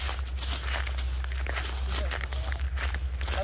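Footsteps through grass, about two or three steps a second, over a steady low rumble.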